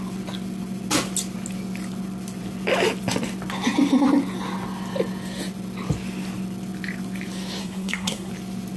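Ramen noodles being slurped and chewed: scattered short slurps and mouth sounds, busiest between about three and four and a half seconds in, over a steady low hum.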